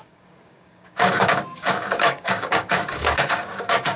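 Model Tahoe lowrider kit hopping on its hydraulics, its body and wheels clattering against a metal grille in a fast run of knocks, about six a second, that starts a little over a second in.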